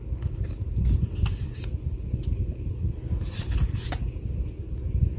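Yu-Gi-Oh! trading cards being flipped through by hand, sliding and flicking against each other in scattered soft clicks over a low rumble of hand-handling noise, with a cluster of sharper flicks about four seconds in.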